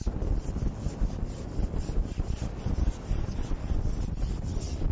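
Wind buffeting and rubbing on the microphone: a steady low rumble with a fluttering hiss over it, and a single click about a quarter second in.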